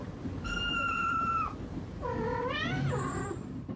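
Kittens mewing faintly: a thin, high-pitched mew lasting about a second, then a second mew a little later that rises and falls in pitch.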